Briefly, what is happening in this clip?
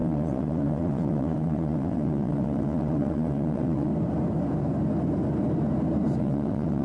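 Steady cabin noise of a Boeing 737-800 jetliner at cruise altitude: an even, low rushing drone of engines and airflow that does not change.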